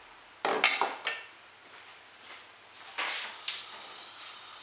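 A metal spoon clinks three times against a small saucepan, each strike ringing briefly. A couple of seconds later comes more metal clatter as the saucepan is handled and set down at the stove.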